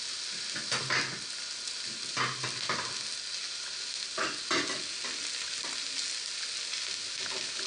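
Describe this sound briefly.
Eggs frying in a pan under a mesh splatter screen: a steady sizzle.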